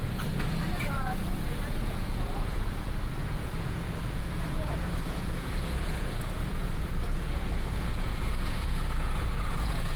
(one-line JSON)
{"title": "Minquan St., Hukou Township - walking in the Street", "date": "2017-01-18 11:15:00", "description": "walking in the Street, Traffic sound, Various street vendors", "latitude": "24.90", "longitude": "121.05", "altitude": "86", "timezone": "GMT+1"}